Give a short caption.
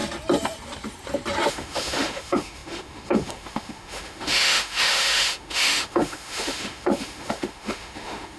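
Thin wooden rolling pin rolling out flatbread dough on a round wooden board: rubbing strokes broken by frequent sharp clicks and knocks of the pin against the board.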